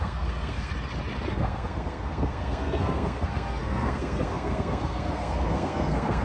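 Union Pacific intermodal freight train's cars rolling past: a steady low rumble of steel wheels on the rails with scattered knocks, mixed with wind on the microphone.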